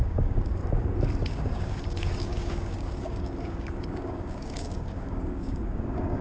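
Wind buffeting the action camera's microphone over water lapping at a kayak hull, with a quick run of light clicks in the first second as the fishing reel is cranked to bring in a fish.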